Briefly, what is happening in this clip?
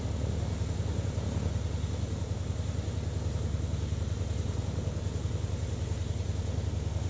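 Douglas A-1 Skyraider's Wright R-3350 18-cylinder radial engine running at low power as the plane taxis: a steady, low, rapidly pulsing throb with its propeller turning.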